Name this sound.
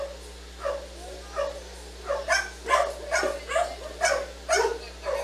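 dog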